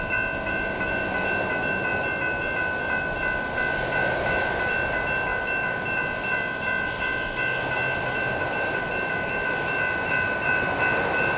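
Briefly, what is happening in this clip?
Railroad crossing warning bells ringing without a break while the crossing is active, a steady high ringing over a low rumble.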